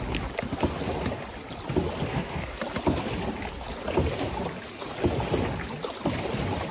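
Wind buffeting the microphone and water washing along a large canoe under way on open water, with a soft swell in the noise about once a second.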